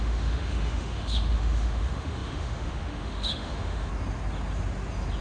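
A small bird chirping: three sharp, short chirps a second or two apart, with a few fainter ones. Under them is a low rumble of wind on the microphone.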